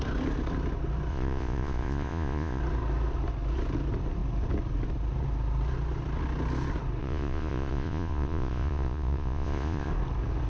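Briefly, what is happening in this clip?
KTM 350 XCF-W dirt bike's single-cylinder four-stroke engine running steadily under way on a dirt trail.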